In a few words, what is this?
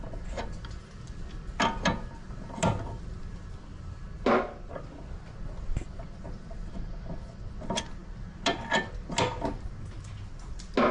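hand tools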